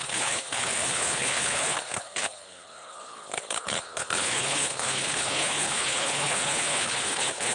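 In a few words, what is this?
chainsaw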